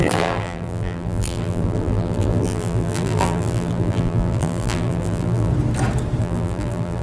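Long-nose pliers clicking and clinking against a metal brake master cylinder as it is worked by hand: two loud metallic clacks right at the start, a sharp click about a second in, then light scattered clicks over a faint steady hum.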